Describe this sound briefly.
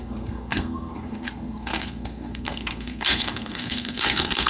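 Foil Pokémon 151 booster pack being torn open and crinkled.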